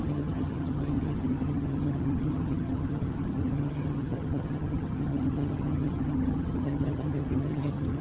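Steady droning hum of an underground station platform's ventilation, with a constant low tone and no change in level.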